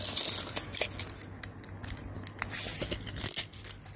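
Close scratching and rustling handling noise with a few sharp clicks, the loudest about three and a half seconds in, as a tape measure, pencil and handheld camera are handled.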